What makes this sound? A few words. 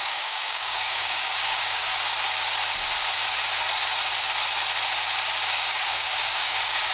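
hiss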